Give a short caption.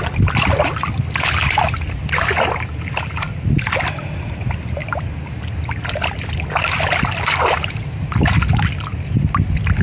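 Irregular splashes and sloshing of hands working through shallow muddy water, groping in the mud for fish, with a few dull thumps.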